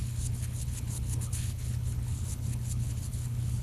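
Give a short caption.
Paintbrush stroking and dabbing acrylic paint onto a denim tote bag: faint, rapid scratchy ticks over a steady low hum.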